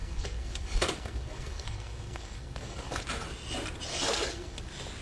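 A toddler's hands tapping and rubbing on a glass sliding door. A sharp knock comes about a second in, followed by a few lighter taps and a short rub near four seconds.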